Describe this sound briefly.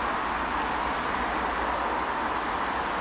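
Distant roar of an Airbus A340-300's four CFM56 jet engines as the airliner climbs overhead.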